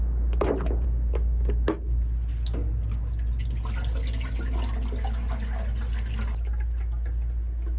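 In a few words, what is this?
liquid pouring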